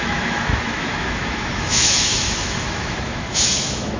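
Low rumble of a train out of sight, with two short bursts of air hiss, about two seconds and three and a half seconds in.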